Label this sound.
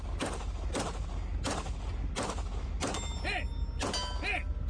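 gunshots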